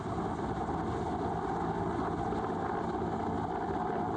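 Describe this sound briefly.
Mil Mi-8/Mi-17-family twin-turbine military helicopter hovering low: a loud, steady mix of turbine engine and rotor noise.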